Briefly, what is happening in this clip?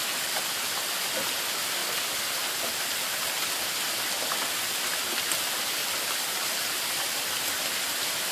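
Sleet and rain falling on the ground: a steady hiss with many scattered small ticks of ice pellets striking.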